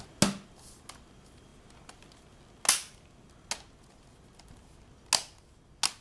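Plastic snap clips of the Dell Studio 1558's upper keyboard cover clicking into place as the strip is pressed down along its length. About eight sharp clicks at uneven intervals, the loudest about half a second and two and a half seconds in.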